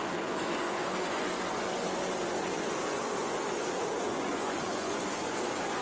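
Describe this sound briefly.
A pack of Thunder Stock race cars running at speed on a dirt oval, their engines blending into one steady, loud noise.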